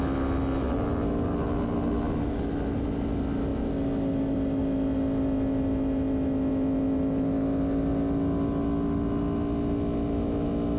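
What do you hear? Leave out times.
Yamaha YZF-R1M's crossplane inline-four engine running hard on track, heard from on the bike with wind rush.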